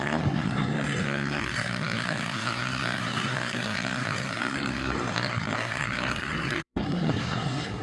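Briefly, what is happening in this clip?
Motocross dirt bike engines revving hard, the pitch rising and falling as the bikes accelerate and back off through corners and over a jump.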